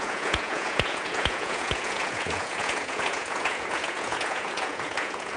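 Audience applauding, many people clapping steadily; the applause fades near the end and then cuts off.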